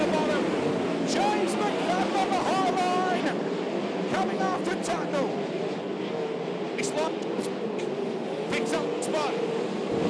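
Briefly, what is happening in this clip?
A pack of winged sprint cars racing on a dirt oval, several methanol-burning 410-cubic-inch V8s at full throttle, their pitch rising and falling as they pass.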